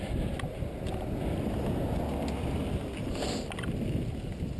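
Tufftrail Gravity dog scooter's wheels rumbling steadily over a rough dirt trail at speed, with wind on the microphone and a few light clicks and rattles.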